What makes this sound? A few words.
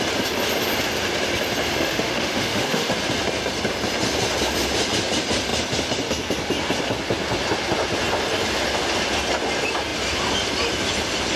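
freight train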